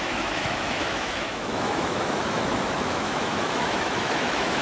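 Ocean surf washing up a sandy beach: a steady rush of breaking waves.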